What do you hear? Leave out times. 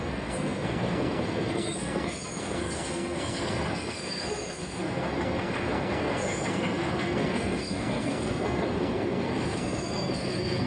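Freight train of autorack cars rolling past, with wheel squeal and clickety-clack of the wheels over the rail.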